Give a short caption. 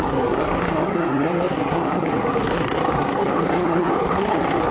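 Class 31 diesel locomotive's English Electric 12SVT V12 engine working hard under full power, heard close up from the train.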